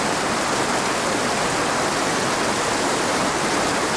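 Swift river running steadily over rocks in shallow whitewater rapids close by.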